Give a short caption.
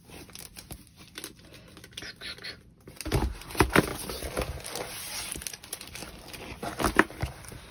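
Crinkling and rustling of a rolled diamond painting canvas and its plastic cover being handled.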